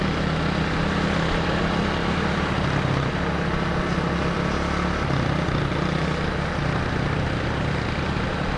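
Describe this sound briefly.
Yamaha Mio GT automatic scooter engine running at a steady cruise, heard from the rider's seat.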